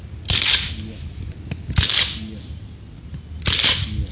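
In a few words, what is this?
gunshot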